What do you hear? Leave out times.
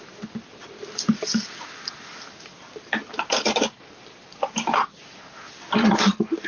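Small cardstock pieces and foam adhesive dimensionals being handled on a craft mat.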